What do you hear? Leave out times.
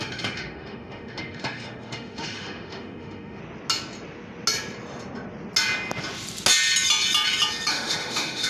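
Steel parts clanking together and being struck, with sharp ringing metal hits in irregular clusters as a fabricated steel box piece is fitted against a steel beam.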